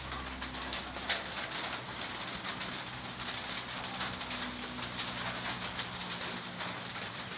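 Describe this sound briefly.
Hill myna making soft, low cooing sounds, with many small clicks scattered throughout.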